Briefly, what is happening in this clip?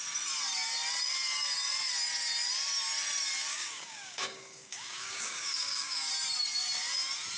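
Electric angle grinder working along a rusty steel beam, its motor whine wavering as it bears on the metal.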